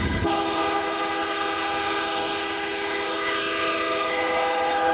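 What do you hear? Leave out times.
Freight locomotive's air horn sounding a chord of several notes in four blasts.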